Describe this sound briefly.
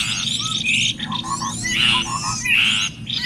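Bird-lure (pikat) call track: a dense chorus of small songbirds chirping and twittering over one another without a break. A short, quick series of rapid low notes keeps recurring through it.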